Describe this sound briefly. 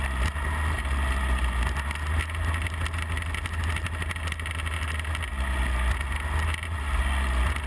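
Midget race car's engine running hard at race speed, heard from inside the open cockpit.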